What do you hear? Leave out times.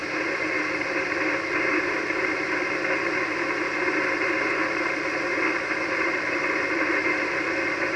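Icom HF transceiver receiving the 80-metre band between transmissions: steady hiss and static through the radio's narrow voice filter, with no station talking.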